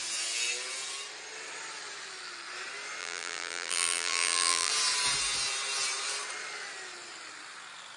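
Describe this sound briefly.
Corded angle grinder with a cutoff disc cutting into the boiler of a Wilesco model steam engine held in a vise. The motor tone sags and wavers as the disc bites.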